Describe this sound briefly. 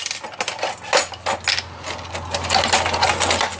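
Irregular clicks and rattles of plastic and sheet-metal parts as an inkjet printer is taken apart by hand, with screwdriver work on its screws.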